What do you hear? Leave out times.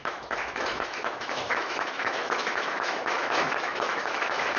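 Theatre audience applauding.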